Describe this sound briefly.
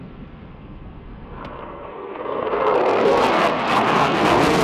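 Jet noise from a Saab JAS 39E Gripen's single General Electric F414G turbofan during a fighter display.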